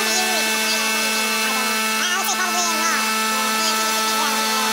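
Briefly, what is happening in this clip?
A CNC stone machining centre's spindle running steadily with a hum of several fixed tones while its water-cooled tool cuts a white stone worktop. Irregular wavering squeals sound over the hum throughout.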